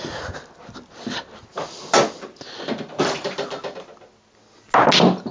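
Snooker cue striking the cue ball about five seconds in, followed by a quick run of sharp clacks as the balls smash into the pack of reds. Before it, faint shuffling and light knocks as the player moves round the table.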